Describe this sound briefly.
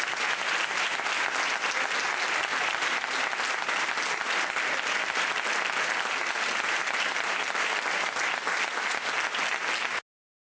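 The ensemble's last held chord dies away.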